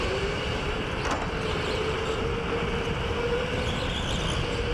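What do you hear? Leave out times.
Electric go-kart running laps on an indoor track, heard from a camera on the kart. The motor whine rises and falls with speed over a steady rumble of tyres and chassis vibration.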